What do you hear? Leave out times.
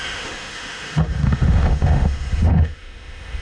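Breathing through chamber breathing masks: several heavy breaths rush and hiss through the mask valves.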